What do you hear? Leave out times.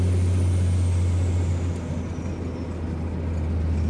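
Turbocharged vehicle engine pulling steadily uphill, heard from inside the cab, with a high turbo whistle over a deep drone.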